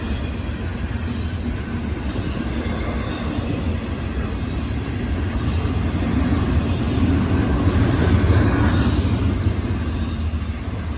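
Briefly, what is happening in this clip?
Florida East Coast freight train's cars rolling past.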